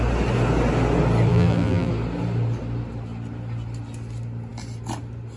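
A motor vehicle's engine running as a low, steady hum. It is loudest for the first two to three seconds, then eases to a lower level.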